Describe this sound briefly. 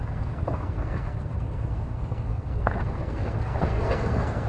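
Wind buffeting the microphone as a steady low rumble, over water lapping against jetty rocks.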